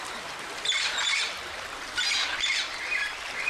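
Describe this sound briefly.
Harsh parrot squawks in short clustered bursts.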